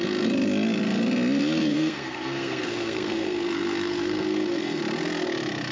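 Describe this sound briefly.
Kawasaki KDX200 two-stroke single-cylinder dirt bike engine under way, its revs rising and falling over and over as the throttle is worked, with a few short dips where the throttle is shut off.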